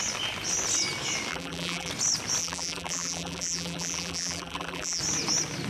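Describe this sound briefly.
Steady rain falling on foliage.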